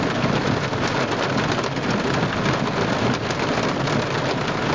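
Steady heavy rain, with scattered sharp ticks of small pea-size hail falling in with it.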